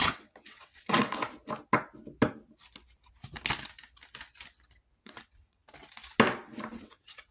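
A deck of tarot or oracle cards being shuffled and handled, a series of short, irregular rustling and slapping strokes of card stock, loudest right at the start and again a little before the end.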